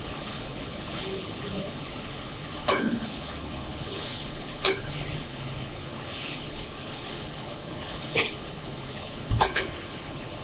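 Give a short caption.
Chicken with tomatoes and spices sizzling steadily as it fries in oil in a steel pot, stirred with a spatula that knocks or scrapes against the pot a handful of times.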